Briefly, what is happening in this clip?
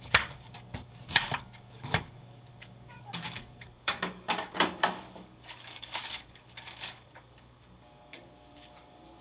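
Kitchen handling sounds.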